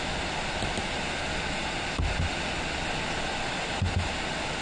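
Steady microphone hiss with a few computer mouse and keyboard clicks: two faint ticks about a second in, then a pair of sharper clicks a little after two seconds and another pair about four seconds in.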